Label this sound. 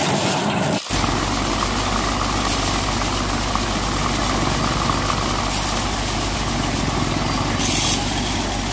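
electric motor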